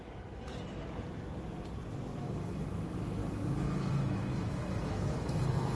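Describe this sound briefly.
Street traffic.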